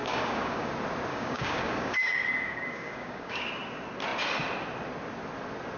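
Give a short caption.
Batting practice in an indoor cage.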